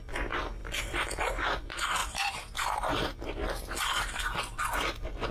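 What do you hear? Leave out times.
Ice being bitten and chewed, close to the microphone: dense, irregular sharp crunches and cracks in quick succession as a pink-tinted block of ice is bitten off and ground between the teeth.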